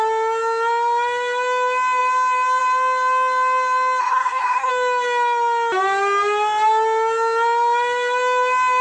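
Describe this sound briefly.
Mechanical civil-defense-style siren winding up.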